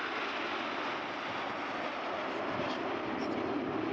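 Formation of Aermacchi MB-339 jet trainers flying past, a steady jet noise without clear rise or fall.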